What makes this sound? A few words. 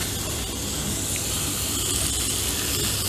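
sizzling meat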